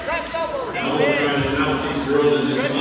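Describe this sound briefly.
Shouting voices echoing in a school gym during a wrestling match.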